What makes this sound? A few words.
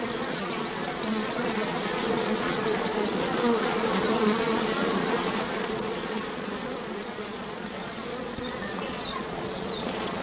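honeybees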